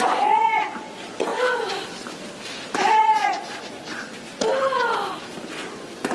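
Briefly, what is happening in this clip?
Tennis players grunting as they hit during a rally.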